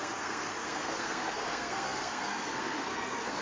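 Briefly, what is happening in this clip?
Steady rushing of water that keeps an even level and never changes.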